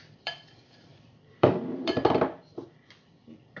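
Spatula scraping and knocking against a glass bowl to clear out the last of the melted chocolate. Two short clicks come within the first half-second, and a louder clattering, scraping stretch about halfway through.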